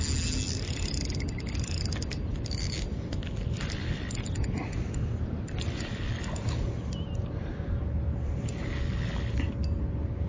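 Spinning reel's drag clicking in irregular runs as a hooked largemouth bass pulls line against it, along with the reel being wound.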